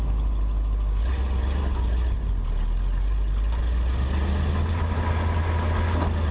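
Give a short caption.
Tow truck engine running steadily.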